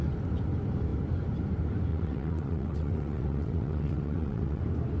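Steady low rumble of an airliner cabin in flight: engine and airflow noise.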